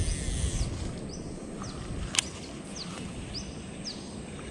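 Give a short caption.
Riverside ambience.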